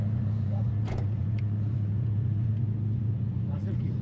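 A steady, unbroken low mechanical hum, like a vehicle engine or motor running near the microphone, with a couple of brief clicks about a second in.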